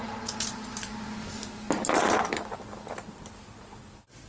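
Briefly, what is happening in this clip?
Art supplies set down on a tabletop.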